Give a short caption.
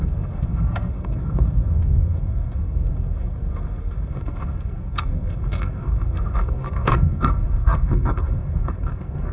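Car driving in town heard from inside the cabin.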